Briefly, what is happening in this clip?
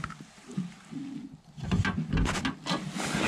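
Small sheet-metal wood stove being lit.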